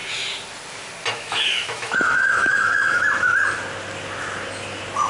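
Metal spatula clicking and scraping against a dosa griddle as a buttered sandwich is turned over. A high, whistle-like tone is the loudest sound; it runs for about a second and a half near the middle, and a shorter one comes near the end.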